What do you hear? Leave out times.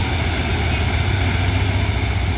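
GEA-class GE diesel-electric locomotive's diesel engine running steadily with a low, even drone.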